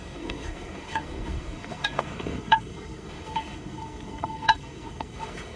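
Buck Selkirk knife carving shavings off a stick, its blade tapping down onto a steel plate that rings with a short metallic clink at each strike. The clinks come irregularly, about a dozen, the loudest about four and a half seconds in.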